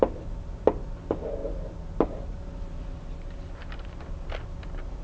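A few sharp taps of a stylus pen on a tablet screen while numbers are handwritten, spread over the first couple of seconds, over a faint low room hum.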